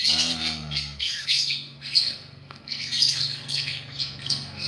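Small birds chirping rapidly and repeatedly in the background, with a steady low hum underneath.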